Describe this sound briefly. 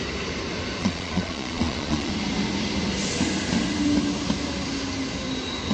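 Old EMU electric multiple-unit local train passing close by: its wheels clatter over rail joints in a steady run of clicks over a continuous rumble, with thin squealing tones from the wheels at times.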